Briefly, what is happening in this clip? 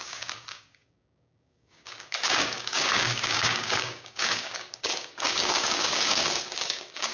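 Plastic wrapper of a Magnum ice cream bar crinkling in the hands as it is handled and picked open.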